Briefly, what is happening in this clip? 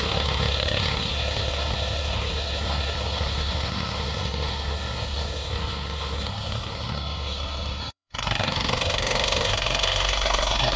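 Powertrac Euro 47 tractor's diesel engine running steadily under load as it pulls a puddler and leveler through a flooded paddy field.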